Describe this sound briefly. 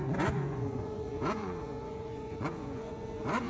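Several motorcycle and dirt bike engines revving hard together, their pitch sweeping up and down again and again.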